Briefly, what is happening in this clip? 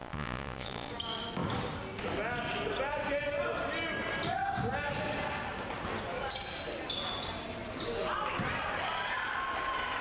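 A basketball dribbled on a gym's hardwood floor, bouncing repeatedly in short sharp knocks, with voices calling out throughout.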